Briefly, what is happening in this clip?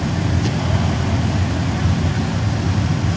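A vehicle engine running steadily at idle, a continuous low rumble.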